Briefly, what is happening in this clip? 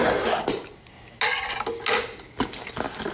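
Plastic shrink-wrap being picked at, torn and peeled off a sealed cardboard trading-card box: irregular crinkling and scratching with a few sharp clicks of fingers and plastic against the box.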